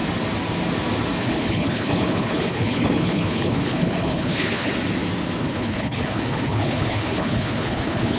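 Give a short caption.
DMG Mori NTX2000 turn-mill machining center running with coolant spraying inside its enclosure: a steady wash of noise with a faint high whine that comes and goes.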